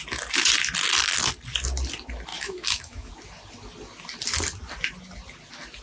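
Crinkly rustling from a plush dog toy squeezed and handled, in several bursts, the loudest about half a second in and shorter ones later.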